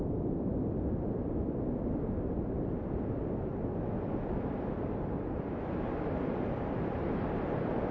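Strong blizzard wind blowing steadily, a dense rushing noise. A gust makes it brighter from about three seconds in, then it eases off near the end.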